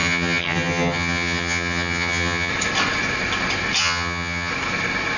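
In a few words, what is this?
machine hum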